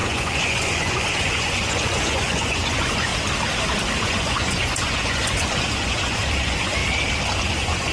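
Small waves of a calm sea lapping gently on a stony sand shore: a faint, steady wash of water.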